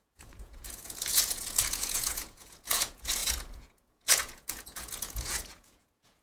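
Foil wrapper of a trading-card pack being torn open and crinkled by hand, in a long rustle followed by two shorter ones.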